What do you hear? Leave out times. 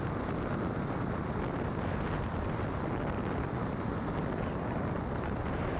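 Airflow buffeting the microphone of a camera mounted on a large RC sailplane as it descends with its butterfly (crow) brakes deployed: a loud, surging wind noise.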